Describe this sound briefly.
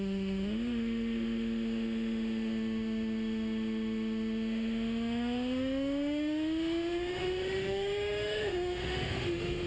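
2011 BMW S1000RR's inline-four running through a Brock's Performance titanium full exhaust. It grows louder and higher as the bike approaches.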